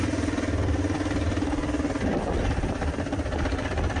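Off-road vehicle's engine running steadily at low speed. About halfway through, one steady tone drops out, with a brief rattle.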